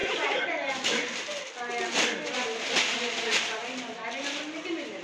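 Several people talking over one another, the words unclear, with a few brief rustles.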